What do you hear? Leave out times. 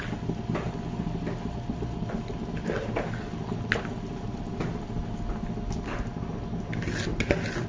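Catfish soup bubbling at the boil in a wok.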